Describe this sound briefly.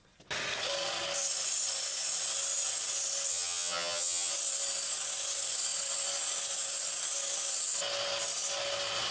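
A small bench belt sander with a narrow belt runs with a steady hum. Wood is pressed against the moving belt and sanded.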